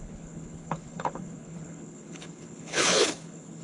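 A length of yellow fine line masking tape ripped off its roll in one quick pull about three seconds in, with a few light handling clicks before it.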